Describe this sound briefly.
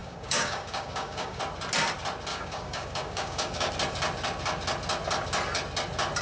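A long steel bar driven down again and again between an old tractor tire's bead and its steel rim to knock the tire off.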